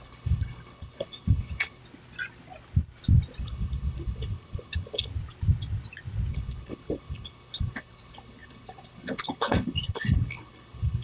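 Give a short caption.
Close-miked chewing of crispy fried chicken skin, with wet mouth clicks and small crunches.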